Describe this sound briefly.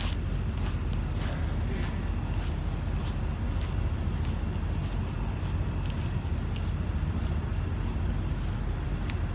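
Steady high-pitched chorus of crickets.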